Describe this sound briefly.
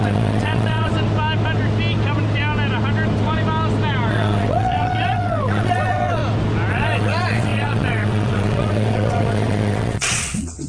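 Steady drone of a turboprop jump plane's engine and propeller, heard inside the cabin during the climb, with a constant low hum. Voices talk over it throughout.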